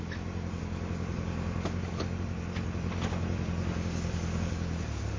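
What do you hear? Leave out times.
Corvette Z06's V8 idling steadily.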